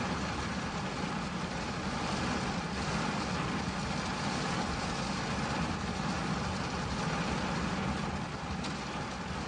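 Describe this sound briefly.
Steady rain falling on a car's windshield and roof, heard from inside the car, with a low steady rumble underneath.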